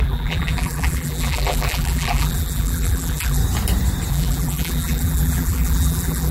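Soft rustling and scattered light clicks from a kitten being handled and petted, over a low steady hum.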